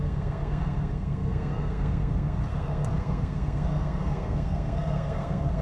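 Orange-striped electric commuter train rolling across a level crossing: a steady rumble of wheels on track, with a faint even whine coming in near the end.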